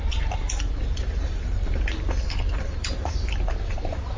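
Fingers squishing and mixing rice with mutton fat curry on a steel tray: scattered wet clicks and squelches, with one sharper click near the end, over a steady low hum.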